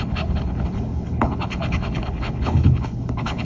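A coin scraping the latex coating off the bonus spots of a scratch-off lottery ticket in quick, repeated strokes, with one sharp click about halfway through.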